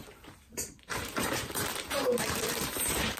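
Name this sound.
plastic bag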